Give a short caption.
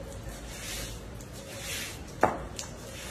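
Broom bristles swishing and scrubbing across a wet tiled floor, pushing water.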